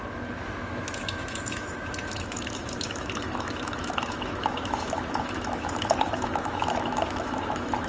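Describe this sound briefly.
Keurig single-serve brewer running a brew cycle: a steady hum.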